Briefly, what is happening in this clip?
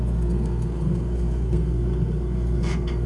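Steady low background hum with faint ticks of small plastic and carbon-fibre quadcopter parts being handled.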